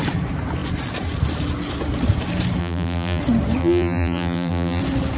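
Cardboard box flaps and a plastic bag rustling as a water bottle sealed in plastic wrap is pulled out of its box, with scattered soft handling noises over a steady background noise.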